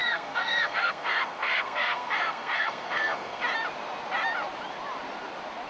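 A bird calling a long run of short notes, each rising and falling in pitch, about three a second, fading out about four and a half seconds in.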